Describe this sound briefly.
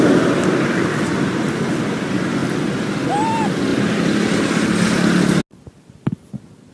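Steady rushing outdoor noise, like wind on the microphone.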